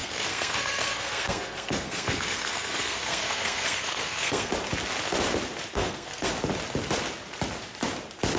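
Firecrackers packed into a burning Ravana effigy going off: a continuous crackle broken by sharp bangs, which come thick and fast from about halfway through.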